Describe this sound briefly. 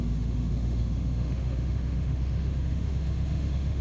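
Ford Model T's four-cylinder side-valve engine running steadily as the car pulls away in low gear, heard from the driver's seat of the open car.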